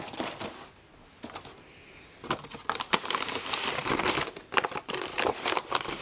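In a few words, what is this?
paper bag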